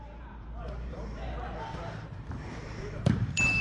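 A soccer ball is kicked and bounces on artificial turf in a large, echoing indoor hall, with players' voices in the background. A sharp kick lands about three seconds in, and a short, high whistle-like tone follows near the end.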